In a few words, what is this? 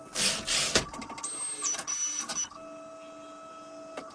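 3D printer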